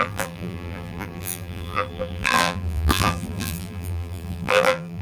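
Hard plastic pieces of a toddler's ring-stacking toy knocking and clattering against a wooden table and the floor: several separate sharp knocks, the loudest about two seconds in. A short falling vocal sound comes near the end.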